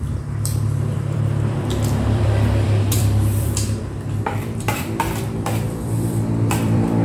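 Metal spoon clinking and scraping against ceramic plates during a meal, in scattered short clinks that come more often in the second half. A low steady hum underneath grows louder near the end.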